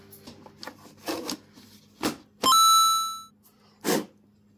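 Handling knocks on the planer, then a sharp metallic clink about halfway through that rings out clearly and dies away in under a second, with another dull knock near the end.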